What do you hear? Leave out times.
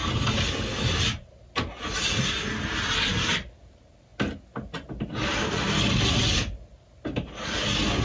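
Sharpening stone drawn in repeated strokes along a ski's steel edge, sharpening it and smoothing out rough, rusty patches.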